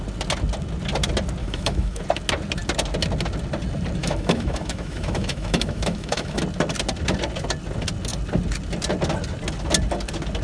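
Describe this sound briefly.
Scattered raindrops ticking irregularly on a car, over a steady low rumble from the vehicle.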